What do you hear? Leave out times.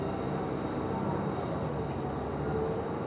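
Interior sound of a Nova Bus LFS city bus under way.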